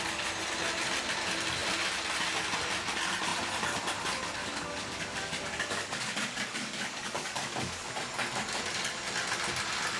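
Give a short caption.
Battery-powered Plarail Advance toy trains running on plastic track: a steady whir of small electric motors with the rattle of wheels on the track, growing louder and softer as they pass.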